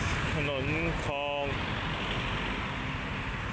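Steady street traffic noise from vehicle engines, with a man speaking in Thai over it twice.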